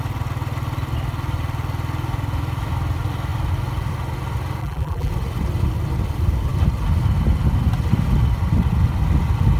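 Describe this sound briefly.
Motorcycle on the move.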